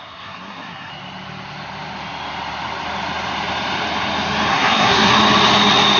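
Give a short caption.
Flatbed tow truck carrying a car drives up and passes close by.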